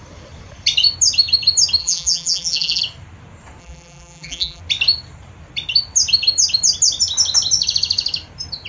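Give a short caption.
Caged finches singing.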